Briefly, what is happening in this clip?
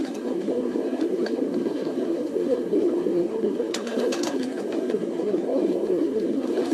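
A flock of domestic pigeons cooing together in a loft, many low coos overlapping into a continuous murmur, with a few sharp clicks mixed in.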